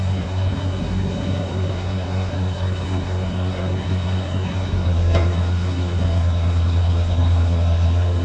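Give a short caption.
Old hydraulic excavator's diesel engine running steadily while it handles a big log with its grapple.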